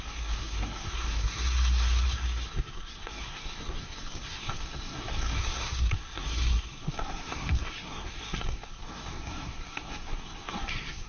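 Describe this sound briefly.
200 cc quad bike engine running as it rides over a snowy track, with a low rumble underneath.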